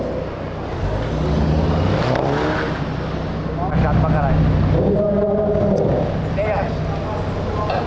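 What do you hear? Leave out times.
Car engines of cars driving out one after another.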